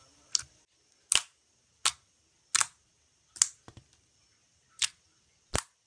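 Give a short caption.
Clear slime being pressed and poked by hand, giving about a dozen sharp popping clicks at uneven intervals as trapped air bursts.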